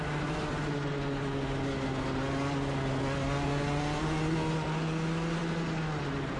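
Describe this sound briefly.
125cc kart engine heard from the driver's seat, revving hard.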